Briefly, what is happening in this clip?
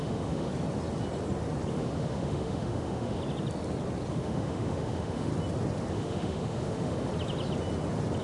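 Outdoor ambience: a steady low rumbling noise.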